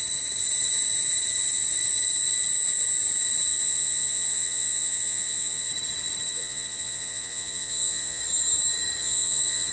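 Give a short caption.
Cicadas singing.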